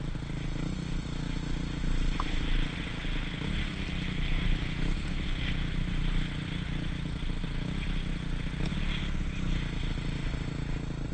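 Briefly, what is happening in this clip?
Husqvarna TC250's 250 cc four-stroke single-cylinder motocross engine running under load while riding, its pitch rising and falling with the throttle. A steady hiss rides over it.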